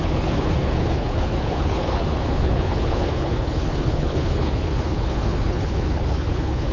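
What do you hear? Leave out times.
Chevrolet Colorado ZR2 Bison pickup driving along soft beach sand: a steady low rumble of engine and tyres mixed with wind noise, unchanging throughout.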